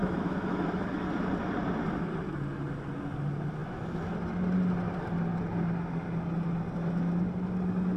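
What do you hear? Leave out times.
Jet ski engine running steadily at high revs to drive a flyboard's water jet, with a rushing noise throughout.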